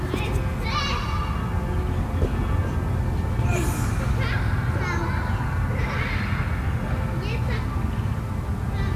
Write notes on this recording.
This lovely green courtyard, with shady trees is typical of Nazi era (late 1930s) housing in this area. The surrounding buildings protect the interior from outside sounds, especially the autobahn roar, creating a quiet and peaceful atmosphere where children play and long lines are provided for hanging out washing. Unusually this one has been left more or less intact with no space yet taken for parking cars. Bells and voices reverberate gently when they occur. Crow calls may echo two or three times.